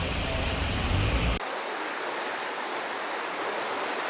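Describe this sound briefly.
Rushing floodwater: a steady, even hiss of fast-flowing muddy water.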